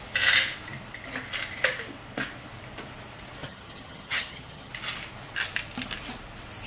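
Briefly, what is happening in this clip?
Plastic pill bottle being opened and handled.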